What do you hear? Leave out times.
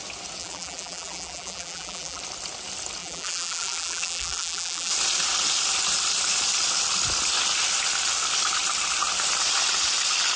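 Breaded walleye fillets frying in hot oil in a pan: a steady sizzle that grows slowly.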